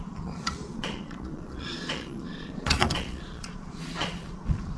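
Scattered light clicks and taps of hands working a rubber seal and small parts on a vehicle door, with a faint steady low hum underneath.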